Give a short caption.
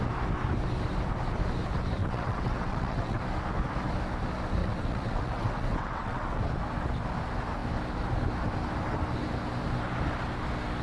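Vitacci XMT 250 motorcycle running at a steady cruise of about 56–57 mph, its engine a constant drone under heavy wind rush on the microphone.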